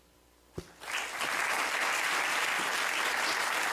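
Audience applauding, starting about a second in and holding steady; a single knock comes just before the clapping begins.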